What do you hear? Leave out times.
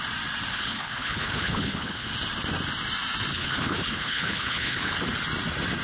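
Eurocopter EC135 rescue helicopter running on the ground with its main rotor turning: a steady turbine whine over the rotor's rushing noise.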